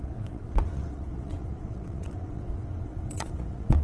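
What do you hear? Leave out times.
A few scattered clicks of computer keyboard keys and a mouse.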